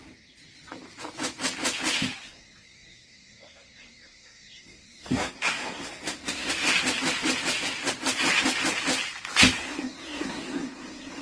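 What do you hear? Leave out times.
Ground corn grits rustling and pattering as they are shaken and tossed on a round bamboo winnowing tray, in long spells of rapid, rhythmic shaking.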